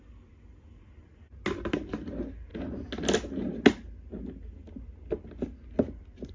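Clear plastic storage box being handled and its lid fitted on: starting about a second in, a quick run of plastic clicks and knocks with one sharp knock, then scattered lighter clicks.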